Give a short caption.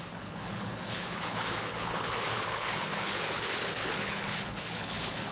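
Rustling and brushing of a cloth turban handled close to the microphone: a loud, uneven rustle that swells and fades, over a steady low hum.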